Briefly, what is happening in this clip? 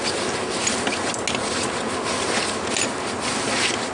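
Climbers scrambling up a rock slab on hands and feet: a steady rustle of clothing and scuffing on rock, broken by a few sharp clicks.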